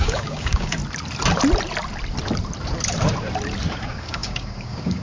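Light knocks and clatter of fishing gear being handled in an aluminum boat, in scattered short clicks. A faint steady high tone comes in near the end.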